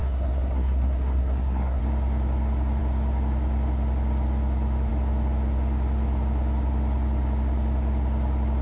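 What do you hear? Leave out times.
Tow truck's engine running steadily, a loud, even drone heard close up through the truck it is mounted on.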